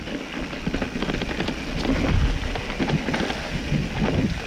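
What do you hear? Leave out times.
Mountain bike rolling down a dirt trail: tyre noise on dirt and rocks with frequent knocks and rattles from the bike over bumps, and wind on the camera microphone.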